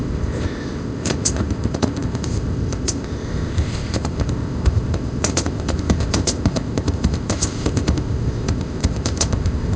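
Laptop keyboard keys clicking as text is typed, the keystrokes irregular, in short runs with brief pauses.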